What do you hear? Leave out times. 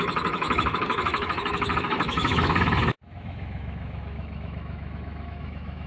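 Farmtrac tractor's diesel engine running steadily under load while it drags a rear leveling blade through sandy soil.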